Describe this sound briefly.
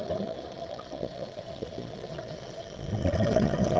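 Scuba regulator exhaust bubbles from a diver's exhalations, heard underwater.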